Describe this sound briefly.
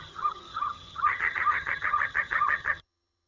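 Bird-like animal calls of a night-time jungle soundtrack.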